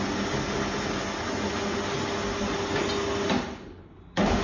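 Two-post car lift's electric hydraulic pump running with a steady hum as the car is lowered. The hum stops about three and a half seconds in, and a single loud clunk follows near the end.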